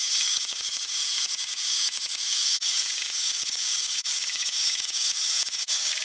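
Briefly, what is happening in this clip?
Hand hammer striking a glowing-hot steel bar on an anvil.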